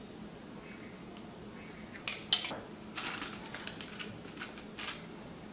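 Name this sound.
spoon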